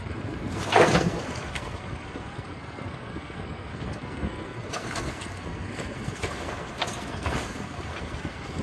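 Compact tractor's diesel engine running as its front loader lifts and tips a bucket of dirt into a pickup bed, with a brief louder burst about a second in.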